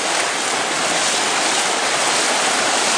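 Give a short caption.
Floodwater from a burst water main gushing and churning in a steady, loud rush of water.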